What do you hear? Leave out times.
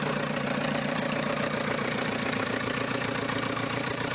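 Engine idling steadily, an even low running note that stays at one speed.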